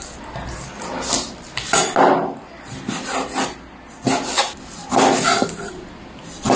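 Chinese cleaver slicing raw chicken breast into strips on a wooden cutting board. The blade knocks on the board about ten times at irregular intervals, loudest about two seconds in.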